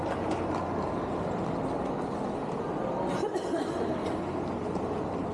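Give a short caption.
Steady rumble and hiss of a vehicle in motion heard from inside.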